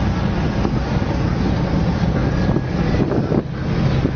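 Car engine running steadily while driving, with road noise.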